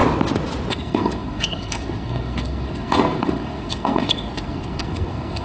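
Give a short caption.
Tennis balls struck by a racket and bouncing on a hard court.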